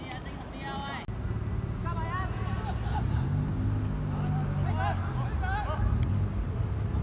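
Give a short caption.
Players' distant shouts and calls on a football pitch, over a steady low rumble.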